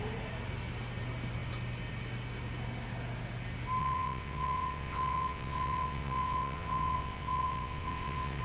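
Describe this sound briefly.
Cat Mitsubishi FBC18N electric forklift driving.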